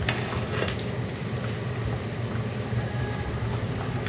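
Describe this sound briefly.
Thick chicken curry gravy bubbling in an open pan, with a steady low hum underneath. A ladle stirs it, giving a couple of faint clicks.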